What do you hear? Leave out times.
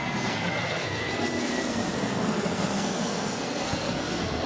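Airbus A320 jet engines on final approach, flying low overhead with gear down.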